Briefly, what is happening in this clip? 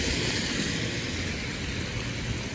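Steady rain falling on a city street and pavement.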